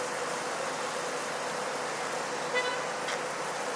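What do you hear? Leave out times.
Steady city traffic ambience, a constant hum with a faint steady tone.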